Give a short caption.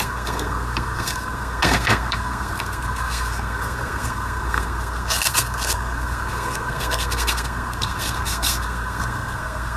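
Old book-page paper being handled at a craft desk: scattered scrapes and rustles with a few sharp clicks and knocks.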